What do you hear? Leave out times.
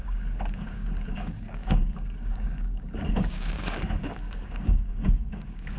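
Wind buffeting the microphone of a camera mounted on a small sailing dinghy, a steady heavy rumble, with waves slapping and knocking against the hull many times as it sails through choppy water.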